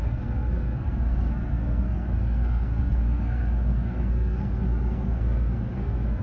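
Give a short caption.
Inside an E217-series electric commuter train pulling out of a station and gathering speed: a steady low rumble of the car running.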